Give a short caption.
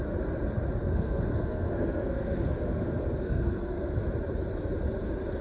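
Steady low rumble of the Evergreen container ship Ever Fair moving past close by, its engines and hull sounding across the water.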